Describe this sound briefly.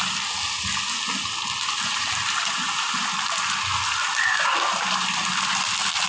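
Hot cooking oil sizzling steadily in a pot of frying sliced onions, with raw chicken pieces being added to it.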